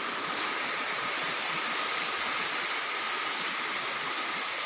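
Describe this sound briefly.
Muddy flash-flood water rushing across flat ground, a steady, unbroken rushing noise.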